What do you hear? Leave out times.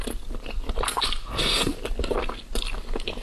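Close-miked eating of spicy beef bone marrow: wet chewing and mouth sounds, with a metal spoon scraping and clicking inside the split bone. A dense, unbroken run of short clicks and smacks.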